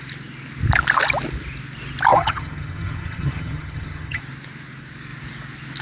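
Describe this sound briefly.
Water sloshing and splashing in short, irregular bursts as fish churn the surface of a shallow pond, over a steady low hum.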